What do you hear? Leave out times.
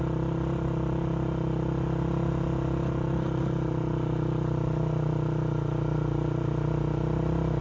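Motorcycle engine running at a steady, even pitch while riding along.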